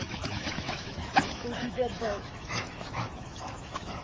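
A black retriever whining briefly about two seconds in. A single sharp click comes a little before the whine.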